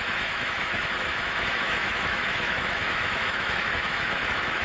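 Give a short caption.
Large audience applauding: a long, steady round of clapping from a packed hall.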